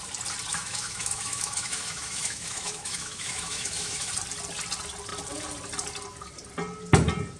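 A steady stream of water poured from a kettle through a metal mesh sieve into a pot, splashing. The pouring tails off near the end, followed by one sharp knock.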